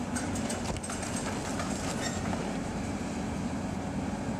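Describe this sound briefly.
Hyundai tracked excavator's diesel engine running under load as it tears into a wood-frame building.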